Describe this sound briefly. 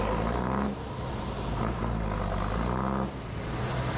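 Heavy diesel truck engines running and revving as trucks move off and drive past, the engine pitch rising and falling.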